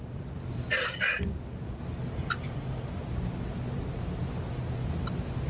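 Low steady hum of a meeting room during a pause in talk, with a brief rustle about half a second in and a couple of faint clicks.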